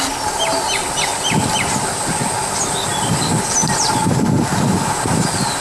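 A bird calls in a quick run of about five short falling notes in the first two seconds, over a steady high-pitched insect drone. Low rustling and crackling in dry brush comes and goes through the rest.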